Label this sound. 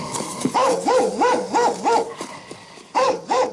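dog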